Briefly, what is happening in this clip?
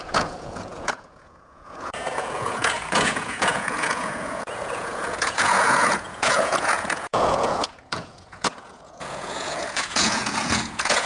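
Skateboard wheels rolling on concrete, broken again and again by sharp clacks of the tail popping and the board landing, as one trick follows another. The rolling cuts out briefly several times.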